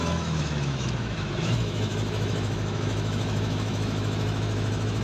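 Jeepney engine heard from inside the passenger cabin, its pitch dropping in the first second and then running steadily.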